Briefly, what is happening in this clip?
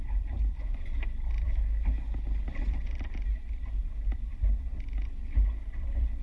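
Steady low rumble of a fishing boat out on the ocean, with wind on the microphone and a few light knocks of gear on the boat.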